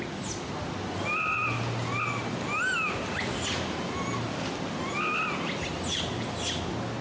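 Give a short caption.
Young macaque crying.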